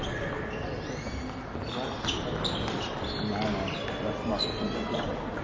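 Table tennis balls clicking sharply and irregularly off tables and bats, mostly from about one and a half seconds in, over a murmur of voices echoing in a large hall.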